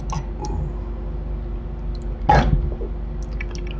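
A man's single short cough about halfway through, with a few faint light clicks before and after it over a low steady hum.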